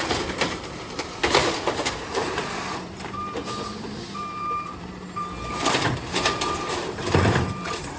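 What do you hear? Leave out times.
Automated side-loader garbage truck working its lifting arm: the diesel engine running under repeated bangs and clatters of plastic carts being gripped, lifted and dropped, with hisses of air.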